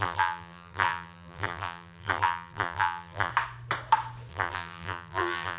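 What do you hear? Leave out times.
Table tennis rally.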